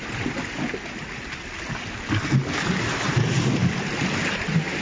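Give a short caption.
Small sea waves washing and splashing against shoreline rocks, with wind buffeting the microphone in uneven low gusts.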